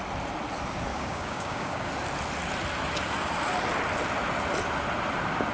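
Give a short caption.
A pack of racing bicycles approaching and passing close.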